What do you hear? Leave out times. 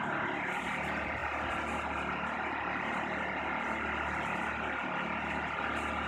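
Mobile boat hoist (travel lift) engine running steadily as it lifts a sailboat in slings.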